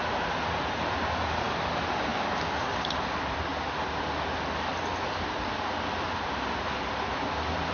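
Steady rush of water flowing through a creek's tailwater below a dam, with a brief click about two and a half seconds in.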